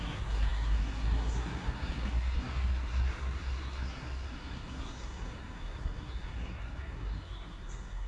all the mornings of the ... - jul 7 2013 sunday 08:53
Maribor, Slovenia, 7 July 2013